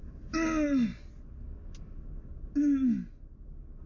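Two short wordless vocal sighs from a person, each falling in pitch, one about half a second in and one near three seconds in, over the steady low hum of a stopped car's cabin.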